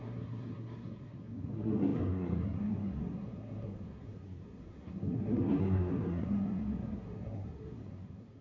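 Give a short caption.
2021 Ford F-150's 5.0L V8 running through a Flowmaster Outlaw cat-back exhaust with a Super 10 muffler.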